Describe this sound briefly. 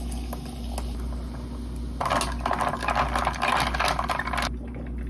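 A glass of fizzy pink lemonade.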